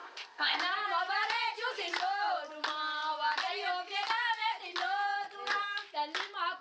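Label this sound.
singing women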